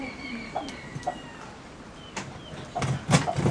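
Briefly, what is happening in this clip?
Domestic fowl clucking, with a small bird chirping in a long series of short high notes and a few sharp knocks.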